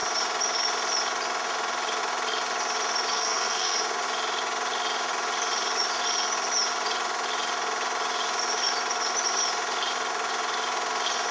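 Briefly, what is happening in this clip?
Home-movie film projector running steadily.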